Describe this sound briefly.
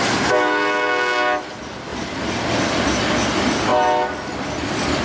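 CSX freight train led by two diesel locomotives passing close by, its multi-chime air horn sounding a series of long and short blasts for a grade crossing. Between the blasts the diesel engines run loud and the wheels clatter over the rail joints, getting stronger as the train goes past.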